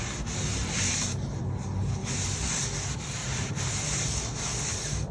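Terry-cloth towel wiping a wet tabletop, faint back-and-forth rubbing strokes as the neutralized ferric chloride is scrubbed off; it stops near the end.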